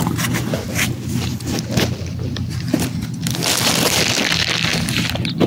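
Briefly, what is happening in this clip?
Small dog chewing and licking up soft bits of hot dog, faint irregular smacking and clicking of its mouth.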